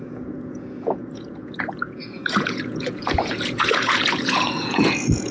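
Hooked lake trout thrashing and splashing at the water's surface as it is brought into a landing net. Irregular splashes come from about halfway through, with a loud hit near the end, over a steady low hum.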